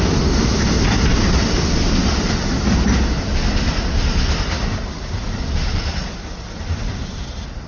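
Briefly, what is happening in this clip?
R68/R68A subway train passing on an elevated line, its steel wheels rumbling and clacking over the rail joints.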